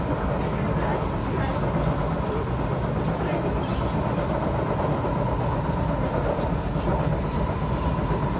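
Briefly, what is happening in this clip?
Cabin noise of an SMRT C751B metro train running at speed on elevated track: a steady rumble of wheels on rail with a few light clicks.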